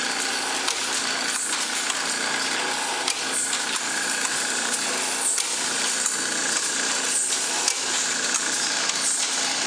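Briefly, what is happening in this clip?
Automatic PVC pipe drilling machine at work: the drill head's motor runs steadily while the bit bores holes through the plastic pipe, with frequent short knocks throughout.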